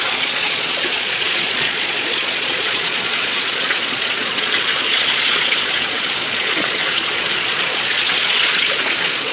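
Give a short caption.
Shallow rocky stream running with a steady rush of water.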